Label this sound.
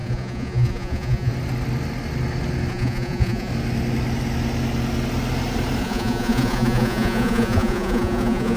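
engine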